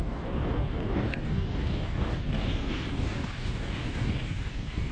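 Wind buffeting the microphone as a steady low rumble, with bicycle tyres crunching over a gravel track as a group of mountain bikers rides past.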